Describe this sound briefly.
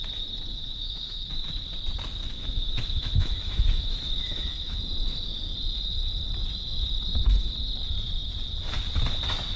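Crickets singing in a steady high-pitched chorus.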